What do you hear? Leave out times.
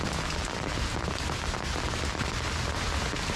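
Heavy rain falling steadily, with many close drops tapping sharply on an umbrella overhead.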